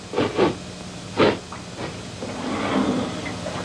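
A few short knocks, then faint rustling, over a steady low hum in the soundtrack.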